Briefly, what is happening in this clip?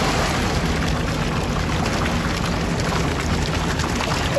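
Pool water splashing as a swimmer surfaces and swims freestyle, over the steady pour of a fountain jet falling into the pool.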